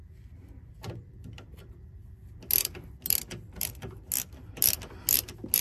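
Ratchet wrench clicking while backing out a bolt at the steering rack. One click comes about half a second in, then sharp clicks about every half second from about two and a half seconds in.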